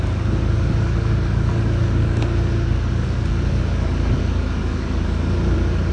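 Electric folding soft top of a 2011 Audi TT convertible running as the roof folds down, a steady mechanical hum over the 2.0 TFSI engine idling.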